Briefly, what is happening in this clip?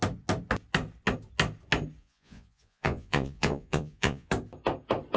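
A hammer knocking a hatchet down into a block of wood to split off small pieces.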